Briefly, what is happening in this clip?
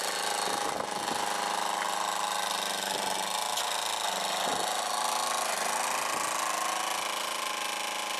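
Yanmar 155D tractor's small two-cylinder diesel engine running steadily as the tractor is driven, its pitch shifting now and then.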